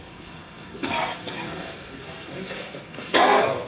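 A person coughing: a short cough about a second in and a louder one near the end, with faint murmured speech between.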